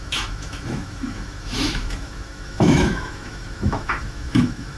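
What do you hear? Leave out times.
Dry etimek bread rusks set one at a time into a round metal pan, each landing with a sharp knock or clatter on the metal, at an irregular pace.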